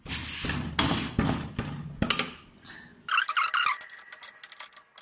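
A 24 mm wrench loosening the rear axle nut of a Honda Activa scooter, metal scraping and clanking with a few sharp knocks. About three seconds in comes a short burst of rapid metallic clicking, then scattered light ticks.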